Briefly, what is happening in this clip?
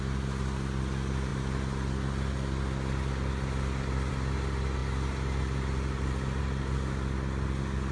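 Small tracked rice combine harvester running steadily while cutting and threshing rice: its engine and the cutting and threshing gear make a constant drone with a whirring mechanical hiss above it.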